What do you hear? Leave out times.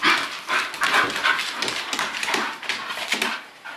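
Two English bull terriers play-wrestling.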